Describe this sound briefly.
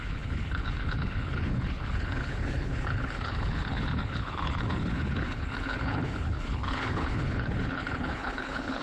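Mountain bike ridden down a dirt trail, with steady wind rushing over the action camera's microphone, tyre noise on the dirt and constant light rattling of the bike over rough ground.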